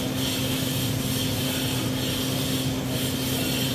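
Steady low hum and hiss of background room noise, with a few faint soft rubbing scrapes.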